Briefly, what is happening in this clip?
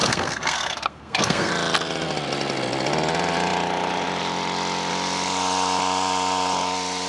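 Ryobi CS26 two-stroke string trimmer engine running on its first fire after a carburetor replacement.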